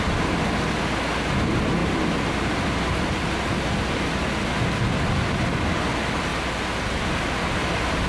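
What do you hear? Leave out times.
Steady rain with low thunder rumbling in several swells.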